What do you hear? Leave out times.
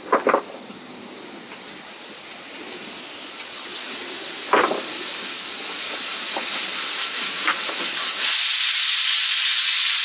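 Pressure cooker on a wood fire venting steam.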